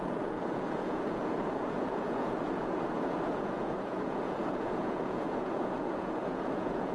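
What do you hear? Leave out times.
Steady engine and tyre road noise of a car driving at speed, heard from inside the cabin.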